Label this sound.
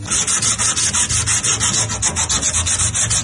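scouring pad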